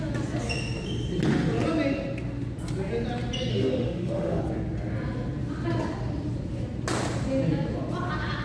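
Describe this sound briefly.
Badminton rackets hitting a shuttlecock in a doubles rally: a string of sharp, irregular hits, echoing in a large hall. Players' voices and a steady low hum run under them.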